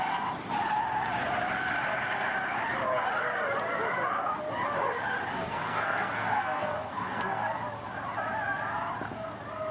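Car tyres squealing during a sustained drift, a continuous screech that wavers up and down in pitch as the car slides.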